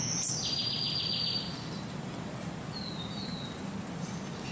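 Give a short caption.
Bird chirps.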